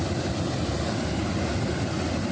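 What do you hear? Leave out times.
Water surging up in dome-shaped gushers and crashing back into a hydropower plant's headpond: a loud, steady rushing with no breaks.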